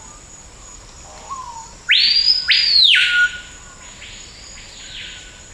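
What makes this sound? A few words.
bird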